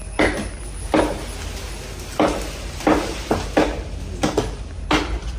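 A hand blade chopping into the wood of a jackfruit tree branch: about ten sharp blows at an uneven pace, each with a short ringing tail.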